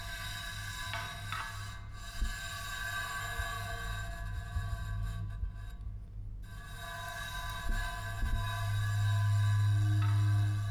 Sound effects > Other
Bowing metal newspaper holder with cello bow 7
Bowing the newspaper holder outside our apartment door. It's very resonant and creepy.